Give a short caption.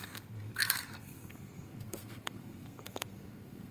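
Small toy Thomas the Tank Engine trains handled on plastic toy track: a series of separate light clicks and knocks.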